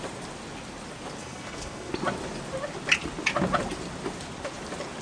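Steady light rain falling, with raccoons feeding close by: a few short sharp squeaks and clicks from them between about two and four seconds in.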